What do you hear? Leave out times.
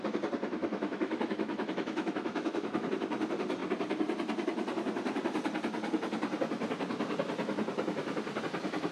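Steam locomotive working hard with a train, its exhaust beats coming rapidly over the running gear.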